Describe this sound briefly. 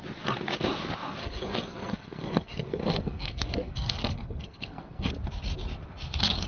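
Irregular scraping and crunching in short, uneven strokes.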